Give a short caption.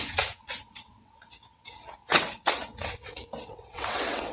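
A stack of paper index cards being shuffled by hand.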